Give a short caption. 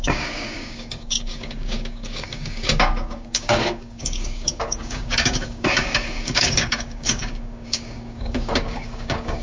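Small metallic clicks and rattles of an adjustable wrench on the nuts of braided faucet supply hoses at chrome angle stop valves, loosening the hoses off. The clicks come irregularly, in short clusters.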